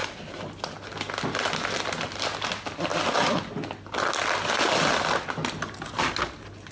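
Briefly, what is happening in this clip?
Gift wrapping paper crinkling and rustling as a small present is unwrapped by hand: irregular crackling with a few sharper, louder crackles scattered through it.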